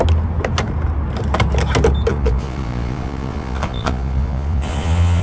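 Refuelling at a gas pump: clicks and clunks as the car's fuel filler and the pump nozzle are handled, with a short beep as the fuel-grade button is pressed about three and a half seconds in. A steady hiss sets in suddenly about a second later.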